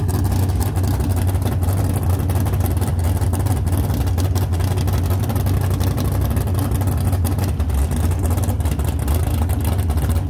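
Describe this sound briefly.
Dodge Challenger drag car's engine idling, loud and steady, with most of its sound deep in the low end.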